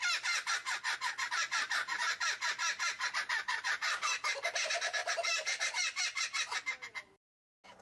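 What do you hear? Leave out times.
Laughing kookaburra calls: long runs of the fast, cackling laugh of rapidly repeated notes.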